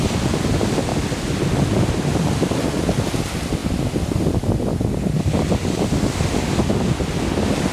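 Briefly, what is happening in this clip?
Mediterranean Sea surf washing onto the shore, with wind buffeting the microphone.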